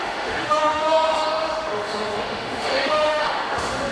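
Players and spectators calling out in an echoing gymnasium, with a few sharp thuds of a volleyball being served and hit.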